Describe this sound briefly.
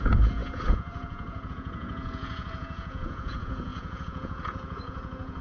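Motorcycle engine running steadily at low revs.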